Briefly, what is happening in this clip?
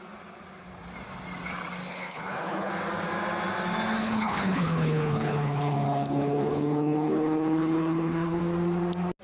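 Rally car engine at high revs, growing louder as it comes up the road.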